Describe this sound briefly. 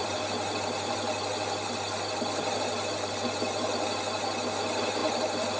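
Myford lathe running steadily while a boring bar turning between centres cuts the bore of a mild steel cylinder block, hand-fed, with a constant machining noise.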